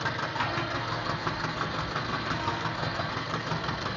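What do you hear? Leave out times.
Small air-cooled tractor engine running steadily at idle with an even, rapid beat.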